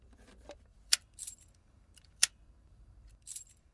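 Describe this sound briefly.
A bunch of keys jangling with a series of sharp metallic clicks.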